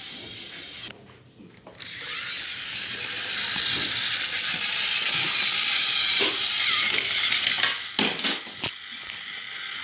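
Battery-powered toy train's motor and gears whirring steadily as it runs along plastic track, getting louder about two seconds in, with a few sharp clicks in the second half.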